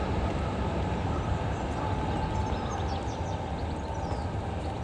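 Rumble of a ČD class 854 diesel railcar train drawing away, fading steadily.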